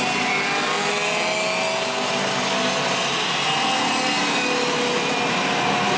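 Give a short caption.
Several two-stroke racing kart engines running together around the circuit. Their buzzing pitches rise and fall independently as the karts accelerate out of and brake into the corners.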